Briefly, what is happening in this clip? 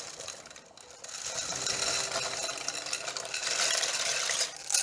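Dry spiral pasta poured from a glass bowl into a pot of boiling water: a dense patter of many small pieces splashing into the water and rattling on the bowl.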